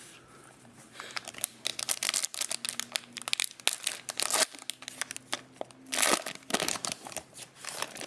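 Plastic wrapper of a Donruss football card pack being torn open and crinkled by hand: a dense run of quick crackles, loudest about two-thirds of the way through, as the cards are worked out of the pack.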